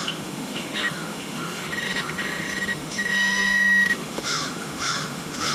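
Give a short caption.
Digging knife cutting and scraping into grassy soil as a deep target is dug.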